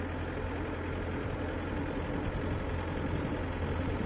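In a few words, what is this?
combine harvester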